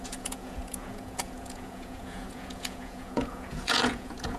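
Light clicks and knocks of a rubber-banded bundle of Sharpie markers being picked up and handled over a paper pad, with one louder clatter about four seconds in.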